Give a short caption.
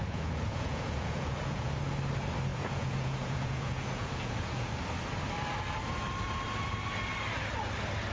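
Quarter-scale radio-controlled shovelnose hydroplane running at speed across the water.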